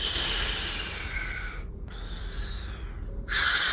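A man's loud, hissing breaths, twice: a long one lasting about a second and a half at the start, and another near the end.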